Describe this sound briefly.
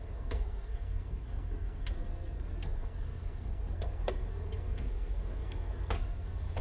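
Narrow-gauge forest railway train behind a DL-41 diesel locomotive, running steadily. It makes a continuous low rumble.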